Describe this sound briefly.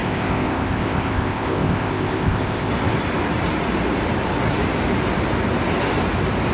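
New York City Subway R160 train running, a steady rumble of wheels on track.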